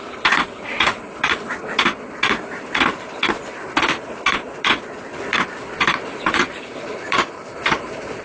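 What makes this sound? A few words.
mallet and chisel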